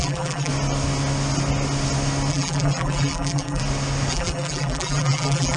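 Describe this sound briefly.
Fishing boat's engine running steadily under way, heard from inside the enclosed cabin as a constant low drone over a rush of water and wind noise.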